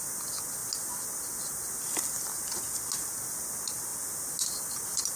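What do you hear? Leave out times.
Small parts of an E-11 blaster replica's aluminium grip assembly being handled in gloved hands: scattered light clicks and taps of metal on metal.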